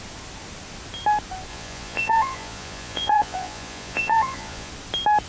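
A Noise Engineering Manis Iteritas eurorack oscillator voice, shaped by a high-pass filter and envelope, plays a sequenced pattern of short, bright, pitched blips. They come about once a second, each a quick higher note dropping to a lower one, and grow louder as the voice is brought up in the mixer.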